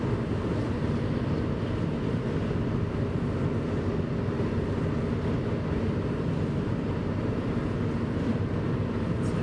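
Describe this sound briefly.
Steady road noise inside a car driving at highway speed on a wet road: tyres on wet pavement and a constant low engine hum, with no change throughout.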